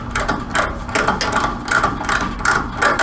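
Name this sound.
wrench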